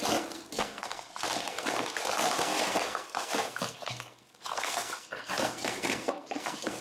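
A plastic mailer bag being torn open and handled, with bubble wrap pulled out: loud, continuous rustling and crinkling of plastic packaging, with a brief lull about halfway through.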